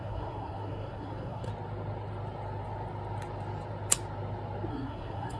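A handheld lighter being flicked: one sharp click about four seconds in, over a steady faint low hiss, as nylon cord ends are burned to seal them.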